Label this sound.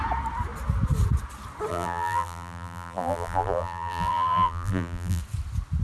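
chicken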